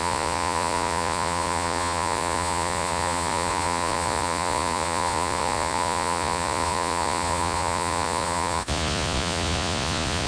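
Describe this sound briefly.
Waterfall's steady rush of falling water, a continuous even hiss without breaks.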